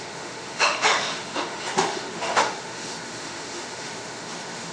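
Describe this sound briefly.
Kitchen utensils and containers clinking and knocking while seasonings are added to chicken for a marinade.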